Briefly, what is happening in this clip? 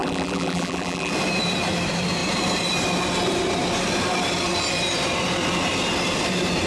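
Empty autorack cars of a freight train passing close by at speed: a steady, loud rolling rumble and rattle of wheels on rail, with high, wavering squeals coming and going.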